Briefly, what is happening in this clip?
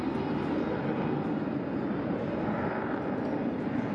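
F-16 fighter jet's engine noise as it flies overhead: a steady, deep rushing noise with no breaks.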